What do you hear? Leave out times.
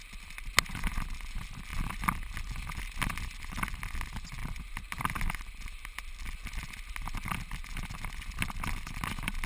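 Bicycle tyres rolling over crusty lake ice and slush, a steady crackling and clicking, with a constant low rumble.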